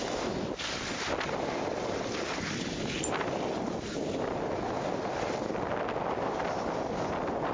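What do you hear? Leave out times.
Wind buffeting the camera microphone during a fast downhill ski run, mixed with the hiss of skis sliding over snow.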